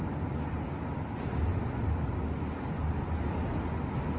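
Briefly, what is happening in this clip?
Heavy construction machinery's diesel engine running steadily.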